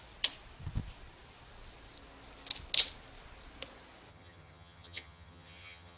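Duct tape being pulled off the roll and pressed onto a fender flare: a few short, sharp rips and crackles, loudest about two and a half seconds in, with a dull thump about half a second in.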